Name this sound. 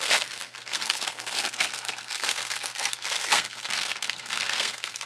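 wrapping paper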